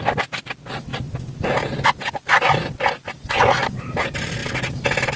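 Marker pen drawing lines on paper: a faint run of short scratchy strokes with brief pauses between, and a longer stroke near the end.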